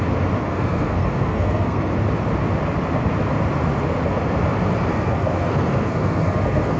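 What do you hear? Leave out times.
Steady rumbling noise aboard a moving river boat: engine drone mixed with the rush of water.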